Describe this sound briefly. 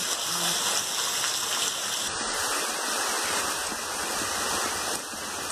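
Heavy rain falling steadily.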